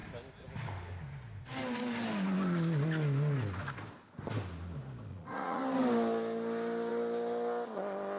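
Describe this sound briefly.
Renault Clio rally car engine running hard at high revs, its pitch rising and falling with throttle and gear changes.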